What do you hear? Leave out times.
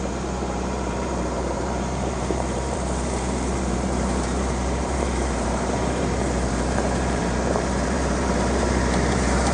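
Diesel engine of a red RK compact tractor with front loader running steadily as it drives.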